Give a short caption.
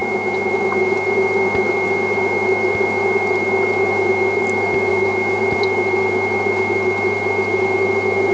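Electric potter's wheel running steadily, its motor giving a high whine over a low hum while wet clay is thrown.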